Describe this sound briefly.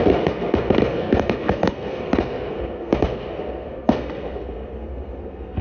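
Fireworks display.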